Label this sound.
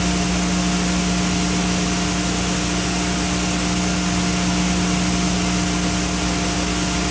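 tape hiss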